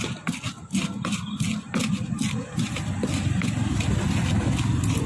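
Wooden pestle (ulekan) pounding and grinding green chilies, shallots and garlic in a shallow cobek mortar: irregular sharp knocks and scrapes, several a second. An engine idles steadily underneath.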